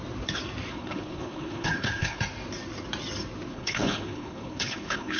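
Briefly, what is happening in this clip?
A metal utensil knocking and clinking against a cooking pot, in short clusters.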